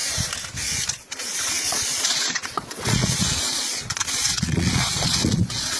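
Aerosol spray-paint can hissing in short bursts as letters are sprayed onto a wall, cutting out briefly between strokes.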